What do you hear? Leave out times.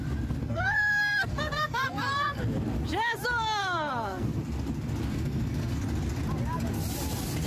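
Riders on a small roller coaster shrieking and whooping again and again, each scream rising and falling in pitch.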